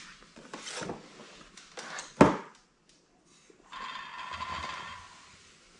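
An AR-15 rifle being handled on a wooden floor: a few light knocks and clicks, one sharp knock about two seconds in, then a scraping rustle as the rifle is picked up by its handguard.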